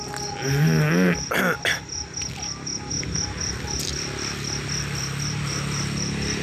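Crickets chirping steadily in a fast high pulse. A person coughs loudly about one and a half seconds in.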